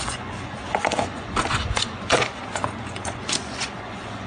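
Handling noise from a smartphone's cardboard box and the phone being picked up: a series of light clicks and knocks, the sharpest about two and a half seconds in.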